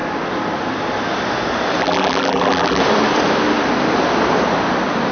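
Outdoor city ambience: a steady hum of street traffic that swells a little midway.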